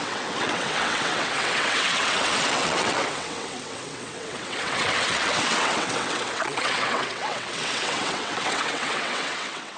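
Small waves breaking on a sandy beach, the wash swelling and draining away in surges every few seconds, then fading out near the end.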